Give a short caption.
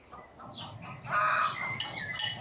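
Birds chirping and calling faintly in short scattered bursts.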